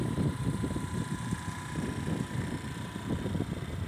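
Wind buffeting the microphone of a moving vehicle, a loud, rough, gusty rumble over the road and engine noise, with a faint steady high whine.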